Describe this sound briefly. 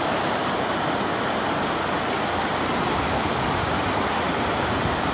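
Floodwater rushing in a swollen river, a steady noise of fast-moving water.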